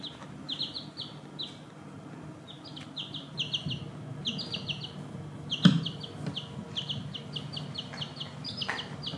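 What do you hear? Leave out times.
Baby chicks peeping: quick runs of short, high peeps with brief pauses between runs.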